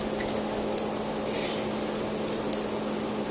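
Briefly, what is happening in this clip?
Scattered light clicks and ticks of small metal kit parts being handled on a tabletop, over a steady low hum.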